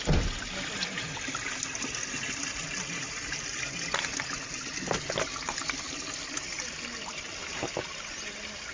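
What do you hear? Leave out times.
Spring water pouring from a plastic pipe and splashing onto rocks, a steady rush that slowly fades. A few sharp knocks sound now and then.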